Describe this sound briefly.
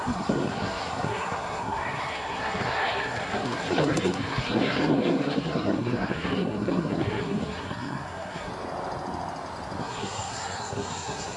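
Jet aircraft flying passes.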